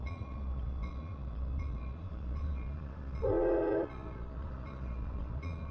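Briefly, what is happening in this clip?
CSX freight train led by EMD SD50-2 and SD40-2 diesel locomotives passing close by with a steady low rumble, while a grade-crossing bell rings in even strokes.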